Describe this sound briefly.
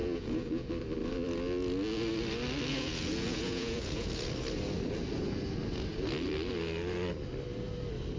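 2002 Honda CR250's two-stroke single-cylinder engine being ridden hard, heard close from the rider's helmet camera, its pitch rising and falling constantly as the throttle is opened and shut through the track's hills and turns.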